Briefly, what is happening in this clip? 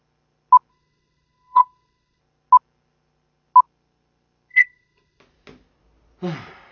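Film-leader countdown beeps.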